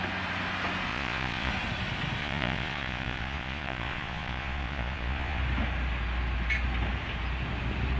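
Steady low rumble of a heavy vehicle's engine running, its deep hum growing stronger about halfway through, over a constant hiss. A few faint ticks come near the end.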